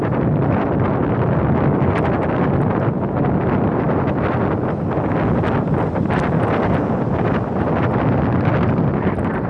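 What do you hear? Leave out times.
Wind buffeting the microphone of a moving camera.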